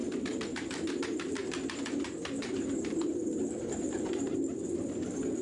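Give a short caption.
A flock of fancy pigeons cooing continuously, many coos overlapping into a steady low burble. Stretches of rapid fine clicking come and go over it.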